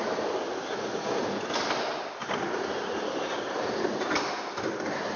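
Skateboard wheels rolling over a concrete bowl, a steady rumble, broken by a few sharp clacks of the board.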